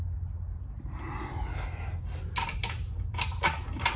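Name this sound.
bolt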